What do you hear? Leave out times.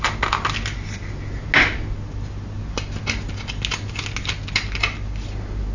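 Plastic packaging on a supplement tub crinkling and tearing as it is unsealed and opened, in two loud bursts, with scattered sharp clicks and taps of the hard plastic tub and lid in between.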